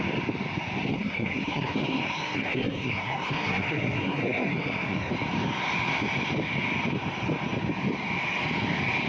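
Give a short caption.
Airbus A320-family airliner's jet engines running during the landing rollout, its spoilers raised: a steady jet roar with a rough low rumble and a whine above it.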